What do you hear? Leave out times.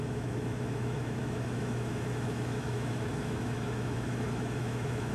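Cummins QuietConnect 40 kW standby generator, fitted with the Level 2 sound kit, running at 100% load: a steady, even engine drone with a strong low hum.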